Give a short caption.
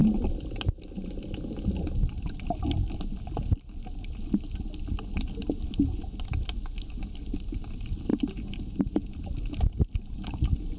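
Underwater ambience picked up by a submerged camera: a steady low water rumble with many scattered sharp clicks and crackles.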